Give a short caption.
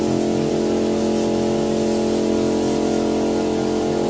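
Compressed-air spray gun hissing steadily as paint is sprayed onto a motorcycle fuel tank.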